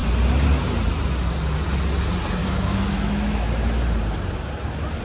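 Low engine rumble of a motor vehicle passing close by, loudest about half a second in and easing off after about four seconds.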